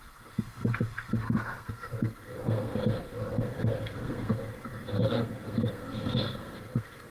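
Irregular dull knocks and thumps, two or three a second, picked up through a mountain-biker's action camera.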